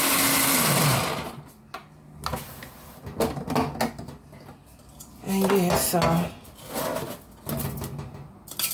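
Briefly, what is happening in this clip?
Electric snow-cone machine shaving ice.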